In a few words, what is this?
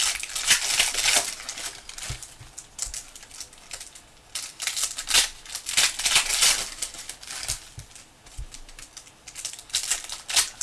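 card pack wrapper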